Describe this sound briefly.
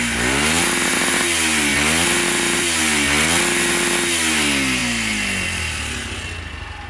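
Kymco Quannon 125's single-cylinder four-stroke engine running through a Thunder Exclusive aftermarket silencer, revved again and again: the pitch climbs, holds with small dips and drops back to idle several times.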